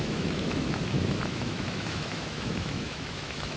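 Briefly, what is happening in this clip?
Freezing rain falling steadily, a constant patter of many small ticks on branches, dead leaves and nearby gear.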